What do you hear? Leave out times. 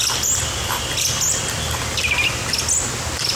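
Short high chirps, scattered through, like small birds calling, over a low steady hum, with soft chewing of a mouthful of guacamole.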